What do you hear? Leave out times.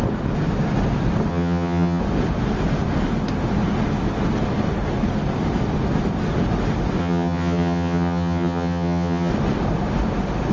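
1980s Toyota SR5 4x4 pickup cruising at highway speed, heard from inside the cab: a steady engine drone under road and wind noise.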